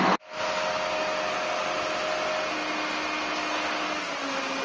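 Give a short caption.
A fire engine's engine and pump running steadily with a low hum, feeding the hoses.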